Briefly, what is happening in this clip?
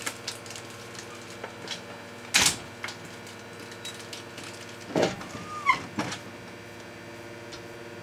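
Microwave oven running with a steady hum.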